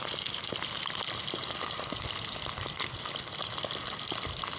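Eggs frying in hot oil in a small steel pot over a wood fire: a steady sizzle with frequent small pops and crackles.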